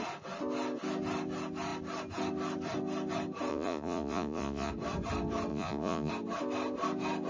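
Japanese pull saw cutting across a wooden board, with quick, even, rhythmic rasping strokes.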